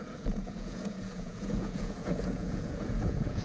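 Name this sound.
sled runners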